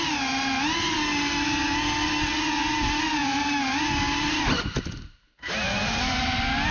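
Ducted 3.5-inch FPV cinewhoop drone (BetaFPV Cinelog 35) in flight, its brushless motors and propellers giving a steady whine that rises and dips slightly with throttle. About four and a half seconds in, after a couple of clicks, the whine cuts out almost completely for about half a second, then comes back.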